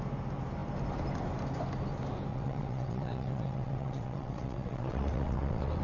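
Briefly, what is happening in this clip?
Onboard running sound of a 1996 Hino Blue Ribbon KC-RU1JJCA route bus, its diesel engine droning steadily under way.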